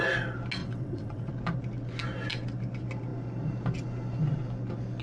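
Light, scattered clicks and taps of hands handling an opened plastic weather-display housing and its circuit board, a few irregular knocks over a steady low electrical hum.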